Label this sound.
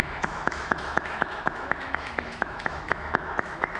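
clapping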